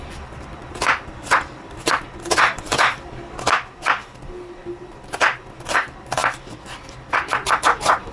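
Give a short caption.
Red onion being cut with a chef's knife on a wooden cutting board.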